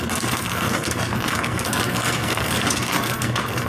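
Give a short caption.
Plastic zip-top bag crinkling and rustling as hands knead a whole chicken in marinade inside it, a dense run of small crackles, over a low steady hum.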